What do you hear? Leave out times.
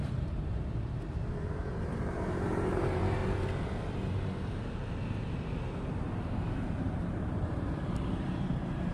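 Road traffic passing on the street: cars and motorbikes running by.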